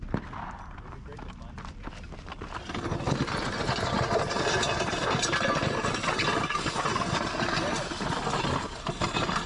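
A plate-loaded sled dragged by rope across loose gravel, scraping and crunching. It grows louder about two and a half seconds in and stays loud until near the end.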